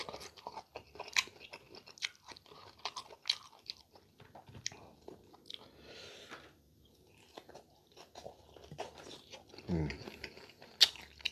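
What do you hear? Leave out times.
Crisp bites and chewing of raw green mango slices coated in sauce, with many irregular crunches and wet mouth sounds.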